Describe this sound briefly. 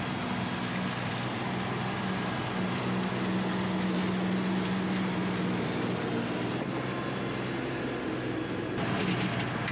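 LS compact tractor's diesel engine running steadily while it drives a Sicma PTO rototiller through the soil.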